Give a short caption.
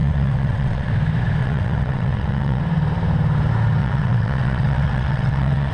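A vehicle engine running steadily at low road speed, a low drone throughout.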